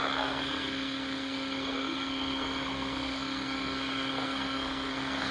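Radio-controlled 3D helicopter flying overhead, its engine and rotor making a steady whining drone; the pitch dips slightly near the end.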